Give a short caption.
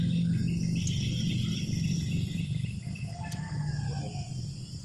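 Crickets and other insects trilling steadily in a shrill chorus, over a low steady hum.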